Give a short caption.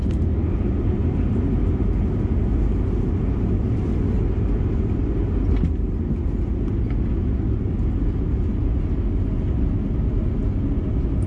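Steady low rumble of an Airbus A321's engines and airflow heard inside the cabin as it lands.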